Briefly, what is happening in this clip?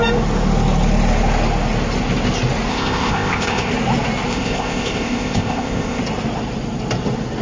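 Miniature ride-on park railway trains: a steady running noise of a train on the narrow-gauge track.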